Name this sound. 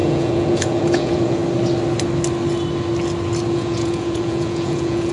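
kitten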